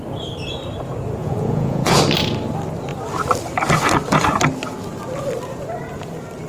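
Reximex Throne Gen2 PCP air rifle firing a .22 JSB Exact Jumbo Heavy 18.13-grain pellet: one sharp crack with a short ringing tail about one and a half seconds in. A quick run of sharp clicks and knocks follows over the next couple of seconds.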